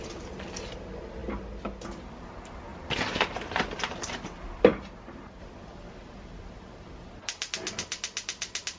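Frozen dumplings are handled into a cheesecloth-lined bamboo steamer with light taps and cloth rustles, and one sharp knock about halfway through. Near the end a gas hob's spark igniter clicks rapidly, about eight clicks a second for two seconds, as the burner is lit.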